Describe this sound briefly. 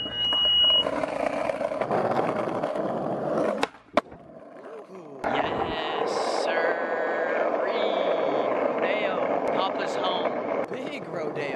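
Skateboard rolling on street asphalt.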